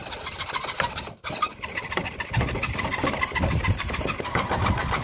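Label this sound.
saw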